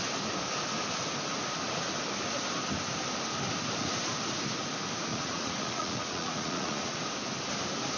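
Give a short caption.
Torrent of brown, muddy floodwater rushing past in a steady, dense rush.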